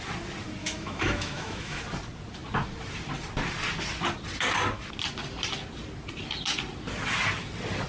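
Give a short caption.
Plastic clicks and knocks as a Swiffer Sweeper mop is handled and a wet mopping cloth is fitted to its head.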